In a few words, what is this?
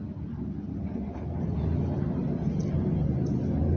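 vehicle engine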